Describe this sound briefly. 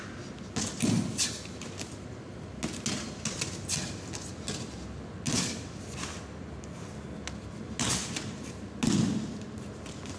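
A long wooden staff swishing through the air in sharp, irregular whooshes during a southern staff (nangun) routine, with several thuds on the floor mats.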